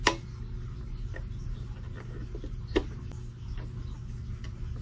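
Two sharp plastic clicks about three seconds apart, with a few fainter ticks, as the range knob is pushed onto the MFJ-870 SWR/wattmeter's range switch and handled.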